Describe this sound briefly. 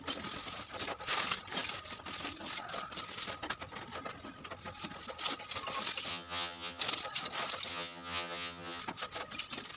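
Pieces of coconut-shell charcoal clinking and scraping as they are scooped by a gloved hand into thin plastic bags, with the bags crinkling: a continuous run of small clicks and rustles.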